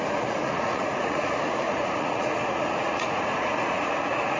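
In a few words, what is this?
gas torch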